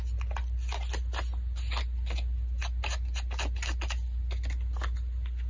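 Small round ink blending tool being dabbed and scuffed against the edges of a paper cutout to ink them. It makes a quick, irregular run of faint taps and scratches, several a second.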